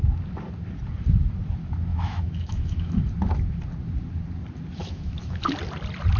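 Water sloshing and lapping against a stand-up paddleboard, with a low wind rumble on the microphone. Near the end comes a short splash and dripping as a crabbing hand line is pulled up out of the water.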